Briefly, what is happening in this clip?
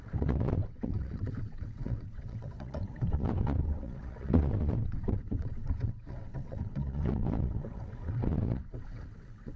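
Sculling in an Edon TS515 single scull: the oars working and splashing in the water and the hull slapping through light chop, with knocks from the rigging on each stroke. Wind buffets the boat-mounted microphone, giving a deep, steady rumble underneath.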